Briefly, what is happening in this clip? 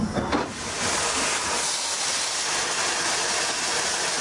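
Steam locomotive blowing steam from its cylinder drain cocks.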